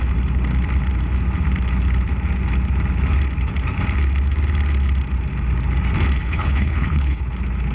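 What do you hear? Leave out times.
The 600 cc motorcycle-derived engine of a Mini Cup race car, heard from on board, running steadily at low revs as the car rolls slowly.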